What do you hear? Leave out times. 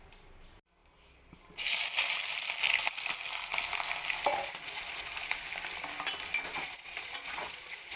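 Sliced onions frying in hot oil in a metal wok, a dense steady sizzle, with a spatula scraping and stirring them around the pan.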